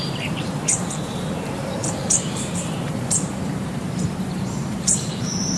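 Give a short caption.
Birdsong.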